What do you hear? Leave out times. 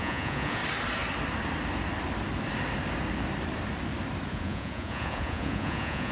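Deep, loud rumbling of the Mirage's artificial volcano eruption show, with two surges of hissing whoosh as the flame and spray jets burst up.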